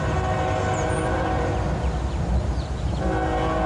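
Multi-chime locomotive air horn of a CSX freight train sounding for a grade crossing: one long blast that stops a little past halfway, then a second long blast starting near the end, over a steady low rumble.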